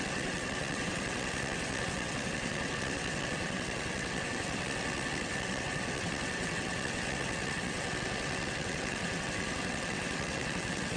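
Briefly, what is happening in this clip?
Rice milling machine (huller and polisher) running steadily: a loud constant mechanical drone with a steady high whine.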